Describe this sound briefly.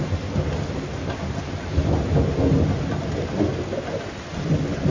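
Strong gusty wind buffeting the camera's microphone.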